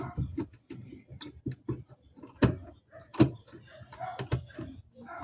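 A screwdriver working screws out of a TVS King three-wheeler's plastic dashboard panel: a run of small irregular clicks and scrapes, with two sharper knocks a little under a second apart near the middle.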